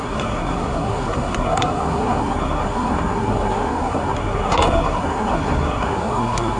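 Steady road and engine noise inside a moving car, with a brief click about four and a half seconds in.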